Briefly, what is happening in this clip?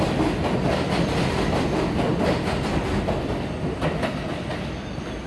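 R142A New York City subway train pulling out of an elevated station. Its motors give a rising whine as it starts off.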